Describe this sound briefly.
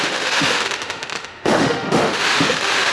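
0.8-inch consumer firework cake firing a rapid series of shots and bursts with crackle effects.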